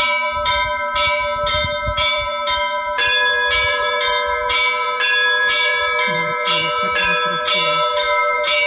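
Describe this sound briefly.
Orthodox church bells ringing a zvon.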